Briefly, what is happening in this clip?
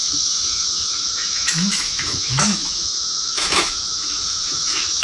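A few light metallic clicks and clinks from hand tools and parts being worked in a car's engine bay, spaced irregularly over a steady faint hiss.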